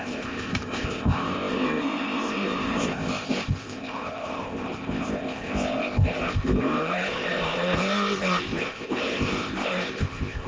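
Two-stroke 125 cc enduro bike engine (KTM 125 EXC) running hard on a rough track, its pitch rising and falling over and over as the rider works the throttle and gears. Scattered knocks from the bike going over rocks come through underneath.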